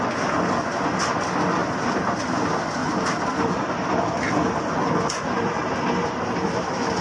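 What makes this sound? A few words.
pipe mould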